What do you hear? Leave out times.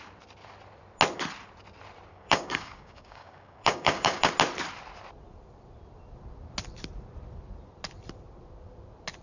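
9mm pistol fired through a CGS Group Kraken 9 suppressor, heard from a distance.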